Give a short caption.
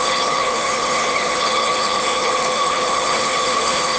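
Steady drone inside a vehicle's cabin while it creeps along in slow traffic, with a constant fixed-pitch whine on top that never changes.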